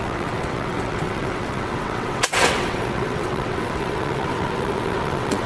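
Steady ventilation noise of an indoor shooting range. One sharp crack about two seconds in, with a short noisy tail.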